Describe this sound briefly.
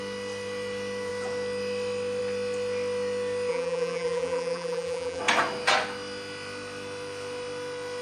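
Four-post car lift raising a car.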